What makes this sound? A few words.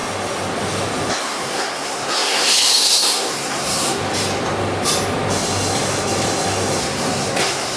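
factory machinery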